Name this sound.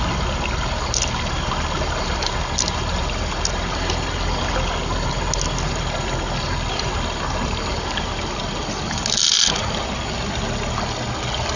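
pearls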